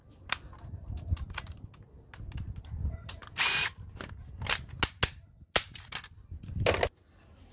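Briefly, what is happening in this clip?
Cordless impact driver backing screws out of a dehumidifier's plastic control panel and circuit board, running in short bursts of rapid hammering, with sharp clicks and clatter of plastic parts and screws in between.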